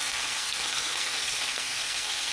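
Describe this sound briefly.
Pieces of snapping turtle meat sizzling steadily as they brown in oil in a skillet, with occasional light clicks of metal tongs turning them.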